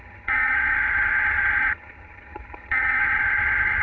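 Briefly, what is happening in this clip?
Emergency Alert System broadcast tones.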